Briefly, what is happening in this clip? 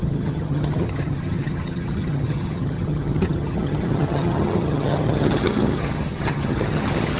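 Wind buffeting the microphone with a rumbling rush, over a steady low hum and choppy harbour water.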